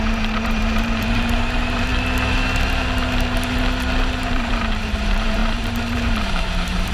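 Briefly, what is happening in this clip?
Yamaha Apex snowmobile engine running at trail speed, its pitch easing down and climbing back several times as the throttle is let off and opened again.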